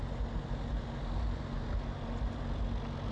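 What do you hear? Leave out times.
Outdoor ambience dominated by wind rumbling on the microphone as it is carried along.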